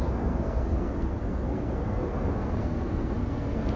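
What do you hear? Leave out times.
Steady low rumble with a hiss over it: continuous outdoor background noise with no distinct event.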